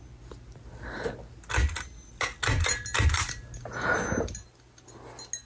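Ceiling fan running on low speed with a faint steady motor hum, with a quick irregular run of light clicks and taps about one and a half to three seconds in.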